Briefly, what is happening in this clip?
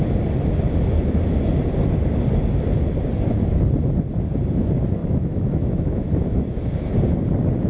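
Wind rushing and buffeting over the action camera's microphone in flight, a loud, steady, low rumbling noise with no clear engine note.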